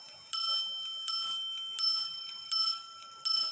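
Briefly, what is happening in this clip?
Dutch Sallander 8-day wall clock movement striking the hour on its brass bell.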